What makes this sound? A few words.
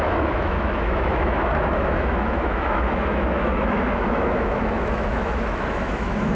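jet engine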